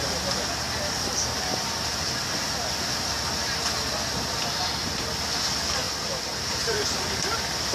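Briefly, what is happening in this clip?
Steady running noise of a moving tour boat: a low engine hum with wind and water rushing past.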